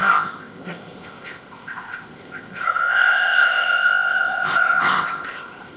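A rooster crowing once: one long call, lasting about two and a half seconds, starting about two and a half seconds in. Ducks quack briefly near the start.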